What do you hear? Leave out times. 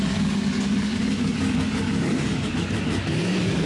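Sprint car V8 engines running on a dirt track as the cars lap. The engine note is loud and steady and wavers slightly in pitch.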